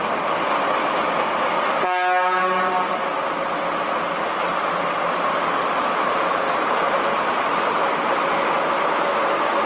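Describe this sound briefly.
Two diesel locomotives run by at low speed, with engine and rail noise growing steadily louder as they approach and pass.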